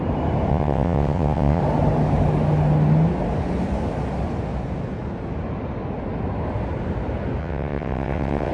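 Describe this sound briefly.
Road vehicle noise: a steady low rumble.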